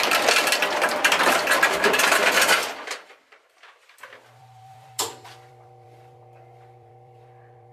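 Commercial ice machine: a loud clatter of ice for about three seconds, then a steady low hum with a few higher held tones, broken once by a sharp click.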